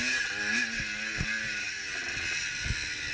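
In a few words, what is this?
motorcycle engine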